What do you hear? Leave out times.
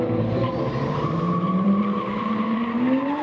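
A drift car's engine revving up and down over and over as it slides through a qualifying run, with its rear tyres skidding and screeching throughout.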